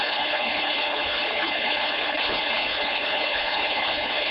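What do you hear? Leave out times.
Small handheld heat gun running steadily, its fan motor giving a constant whine and hiss while it warms old adhesive on a plastic laptop bezel.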